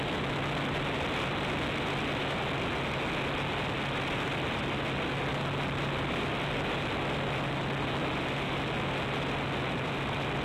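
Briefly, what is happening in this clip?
Onboard sound of a radio-controlled model glider in powered flight: its nose propeller and motor running steadily under loud wind rush over the camera.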